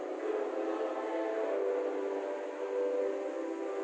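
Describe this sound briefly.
Church choir singing a hymn in long held chords.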